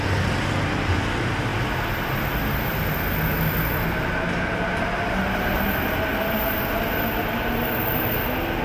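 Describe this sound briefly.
Train running on the elevated railway beside a busy street, with cars passing.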